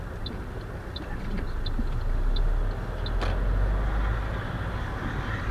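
Car engine and road rumble heard inside the cabin as the car pulls out of a junction and picks up speed, the rumble swelling a couple of seconds in. The turn-signal relay ticks about one and a half times a second, then stops a little over three seconds in as the indicator cancels, with one sharp click just after.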